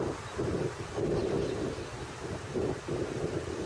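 Wind buffeting the microphone in irregular gusts, over the steady rushing spray of a park fountain's water jets.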